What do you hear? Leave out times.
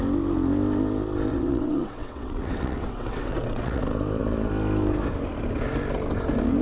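Dirt bike engine revving up and down over and over while riding a trail, its pitch rising and falling with the throttle, with a few short knocks.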